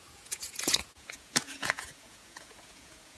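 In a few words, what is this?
paper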